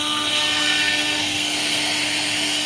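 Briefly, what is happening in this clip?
CNC router spindle running steadily while a V-bit carves grooves into a wood board: a constant whine with the hiss of the bit cutting.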